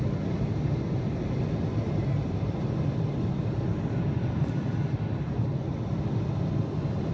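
Steady, unbroken low drone of a Boeing 777-200LR's GE90 engines and the airflow over the airframe, heard inside the passenger cabin while the airliner climbs after takeoff.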